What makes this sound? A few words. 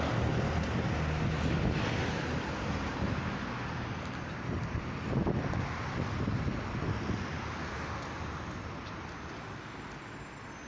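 vehicle engine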